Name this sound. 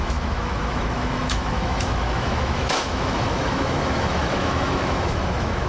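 air rifle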